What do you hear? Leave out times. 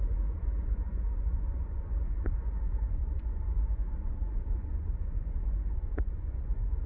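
Car driving at highway speed, heard from inside the cabin: a steady low rumble of tyre and road noise.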